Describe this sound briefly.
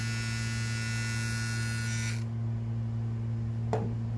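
Steady low electrical hum, unchanging throughout, with a few faint clicks as small plastic packaging is handled.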